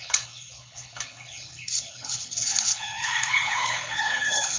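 A rooster crowing in the background: one long call through the second half. Before it come a few light clicks and scratchy noises from the hard drive circuit board being handled and brushed.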